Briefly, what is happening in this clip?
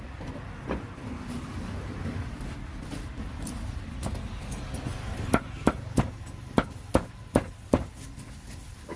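A cleaver chopping grilled pork on a chopping block.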